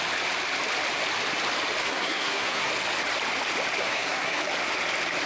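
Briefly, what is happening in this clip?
Floodwater flowing steadily across flooded farmland: a constant, even rush of moving water.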